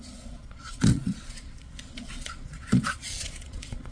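Two sharp hard-plastic knocks about two seconds apart, with a few small clicks between, as a Parkside 8Ah battery pack and its charger are handled on a tile floor.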